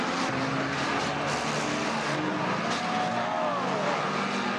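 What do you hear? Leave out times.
Engines of a pack of Unlimited Banger stock cars racing around an oval track, several engine notes overlapping and rising and falling as they rev and pass, with tyre noise underneath.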